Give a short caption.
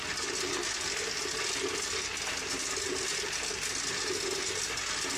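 Tube ice tumbling out of a tube ice machine's discharge chute and clattering onto a pile of ice in a plastic basin, a steady rattle over the machine's running.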